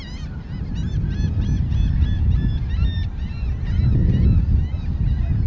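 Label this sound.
birds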